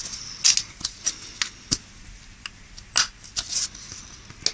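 Hard plastic toy ball shell being handled and fitted together, giving a run of scattered clicks and taps, two of them sharper: one just under a second in and one about three seconds in.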